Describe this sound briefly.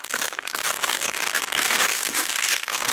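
Plastic packaging of a prefilled saline flush syringe being opened and handled by gloved hands.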